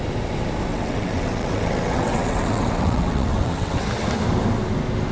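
Steady outdoor background noise: a low rumble with a fainter hiss over it, like distant road traffic and wind on the microphone.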